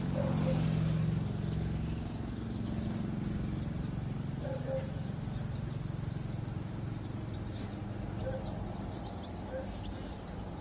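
A steady high-pitched insect drone over a low hum, with a few faint short calls scattered through.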